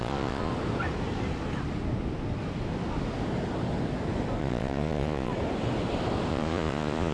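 Ocean surf washing onto a sandy beach, with wind buffeting the microphone into a steady low rumble.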